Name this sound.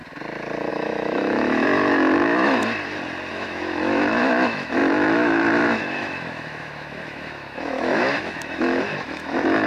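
dirt bike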